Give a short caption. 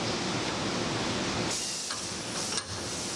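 Steady, loud hissing noise, changing abruptly a few times.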